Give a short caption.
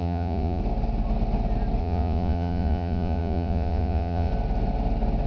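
ATV engine idling steadily.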